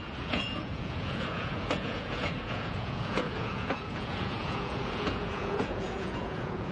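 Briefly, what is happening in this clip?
Loaded freight train of steel-carrying flatcars rolling past, the wheels clicking over rail joints in an irregular series of sharp clacks over a steady rumble.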